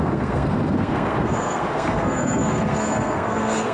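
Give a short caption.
Outdoor sports-field ambience: indistinct distant voices over a steady low rumble.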